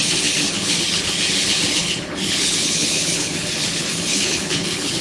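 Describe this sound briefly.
Homemade magnet-engine rig driven by a small 24 V electric motor, running steadily with a mechanical hum from its motor and spinning flywheel.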